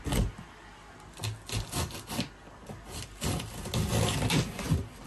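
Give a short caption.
A cardboard box being opened and handled: scraping and rubbing of cardboard and packaging in irregular bursts.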